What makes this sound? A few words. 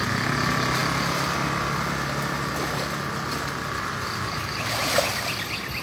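outdoor ambience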